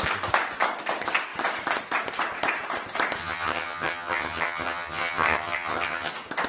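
Audience applauding: a dense run of hand claps that starts suddenly and thins out near the end.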